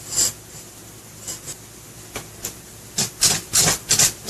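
Makeup brush rubbing over a blush compact and skin: one soft stroke at the start, then a quick run of about five brushing strokes about three seconds in.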